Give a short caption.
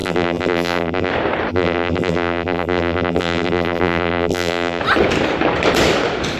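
Aerial fireworks bursting overhead: a rapid, continuous series of bangs and crackles.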